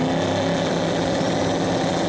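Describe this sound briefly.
Cars racing under hard acceleration, engine pitch climbing at full throttle.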